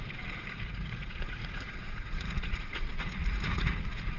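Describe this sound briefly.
Mountain bike riding fast down a rough gravel and dirt trail: a steady rumble and rattle of tyres and frame over stones, with wind buffeting the camera microphone and scattered sharper knocks from bumps.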